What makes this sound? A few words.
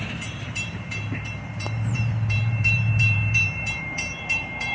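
crossing bell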